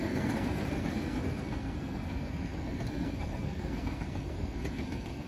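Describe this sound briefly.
A train rolling past, with a steady heavy rumble and clatter of wheels on the rails, a few sharp clanks and faint wheel squeals.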